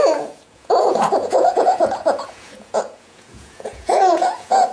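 A baby laughing in several bouts of quick, high-pitched chuckles with short pauses between them.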